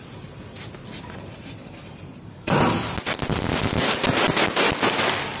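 Homemade multi-shot firework cake fizzing and crackling faintly as sparks spray from its tube. About two and a half seconds in, a sudden dense run of loud cracks and bangs follows as the shots fire and burst overhead.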